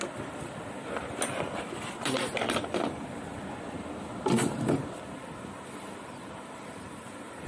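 Handling noise: plastic packaging rustling and small tools clinking on a wooden counter, with two loud crackles about halfway through, over faint road traffic.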